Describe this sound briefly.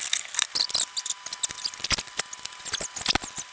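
Party decorations being handled by hand: a latex balloon squeaking and rubbing as it is tied, and plastic packaging crinkling and rustling in scattered clicks.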